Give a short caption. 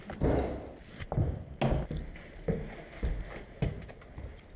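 Irregular knocks, clicks and jingling of a bunch of keys on a neck lanyard as the wearer moves.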